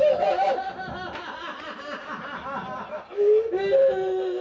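A single person laughing over a microphone in rhythmic bursts, loudest in the first second; from about three seconds in, a long drawn-out held vocal cry.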